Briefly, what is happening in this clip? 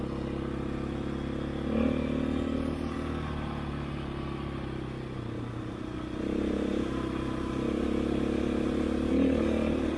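KTM 500 EXC single-cylinder four-stroke enduro bike being ridden.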